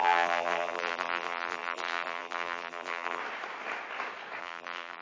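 Audience applauding, with one brief high cheer at the start; the clapping gradually dies away.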